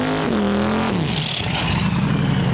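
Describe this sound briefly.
Drag car making a pass: the engine's revs climb and drop several times as it shifts through the gears.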